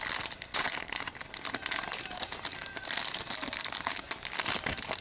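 Plastic wrapping crinkling and tearing as a box of trading cards and its packs are opened by hand: a continuous run of irregular crackles, with a louder crackle near the start.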